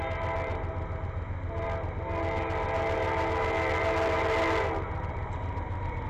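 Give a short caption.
A CSX freight's GE diesel locomotive air horn sounding on the approach, in the long, long, short, long grade-crossing pattern: two long blasts.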